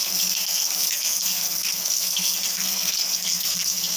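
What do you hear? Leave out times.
Storm rain falling steadily on clay tile roofs, with water running off the gutters.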